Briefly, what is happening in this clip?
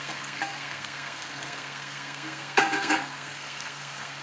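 Shrimp and garlic sizzling in hot oil in a pot, stirred with a slotted spatula that scrapes and taps against the pot.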